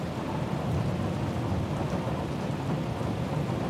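Steady rain with a low, continuous rumble of thunder underneath, no sharp claps.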